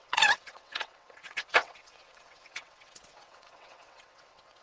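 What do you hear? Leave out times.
Plastic packaging and bubble wrap crinkling and rustling as hands unwrap a package, in scattered crackles and clicks.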